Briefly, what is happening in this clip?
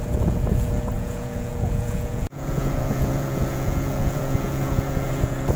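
Motorized outrigger boat engine droning steadily, with heavy wind buffeting on the microphone and the rush of water.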